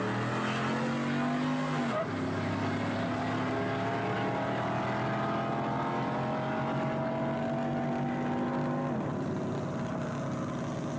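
A turbocharged pickup truck and a car racing each other at full throttle down a drag strip, engines climbing in pitch, dropping sharply on a gear change about two seconds in, then climbing steadily again until the pitch falls sharply near nine seconds in.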